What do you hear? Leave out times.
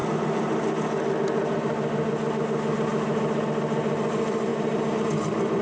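Mini lathe running steadily, its motor and drive giving a steady whine, while a pointed carbide tool widens the V-groove in a turned brass pulley.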